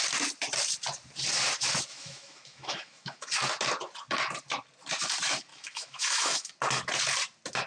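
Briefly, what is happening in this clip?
Plastic wrap and trading-card pack wrappers crinkling and tearing as a hobby box is opened and its packs pulled out and ripped open.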